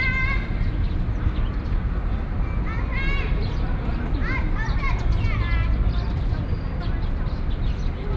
Afternoon sitting in the park, Traffic Sound, Sunny weather
Please turn up the volume a little
Binaural recordings, Sony PCM D100 + Soundman OKM II